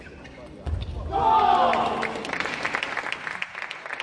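Table tennis ball clicking off bats and table, with a dull thump about a second in as the rally ends, then a loud celebratory shout after the point is won, followed by scattered clapping in a large hall.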